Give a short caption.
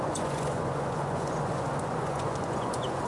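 Small finches, pine siskins and American goldfinches at a nyjer seed feeder, giving short high chirps now and then in little clusters. Under them runs a steady low background noise, with a few faint clicks.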